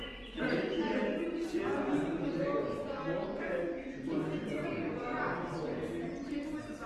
Secret listening to Eurydice, Celje, Slovenia - Public reading 8
sonic fragment from 45m59s till 52m15s